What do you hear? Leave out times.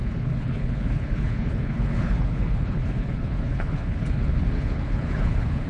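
Steady engine and tyre noise of a car driving along a highway, with the heavier noise of military armoured vehicles being overtaken.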